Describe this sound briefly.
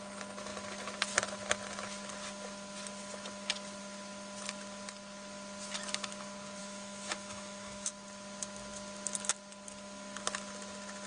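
Irregular light clicks and taps of hands handling and seating a TV's small IR receiver board and its cable against the metal back of the LCD panel, over a steady faint hum.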